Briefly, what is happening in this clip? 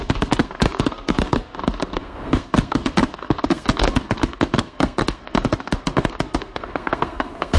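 Aerial fireworks display.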